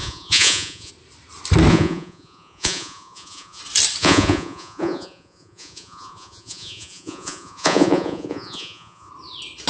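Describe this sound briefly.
Kitchen knife scraping and slicing the skin off a raw sweet potato in short strokes.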